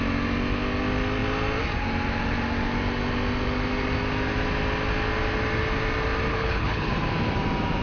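Honda Africa Twin's parallel-twin engine under hard acceleration. Its pitch climbs through the gears, with upshifts at the start and about two seconds in, then a long pull in one gear for several seconds. Heavy wind rush runs underneath.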